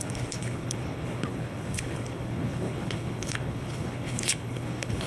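A series of small, sharp clicks and taps at irregular intervals: fingers handling a spy camera pen's metal end cap.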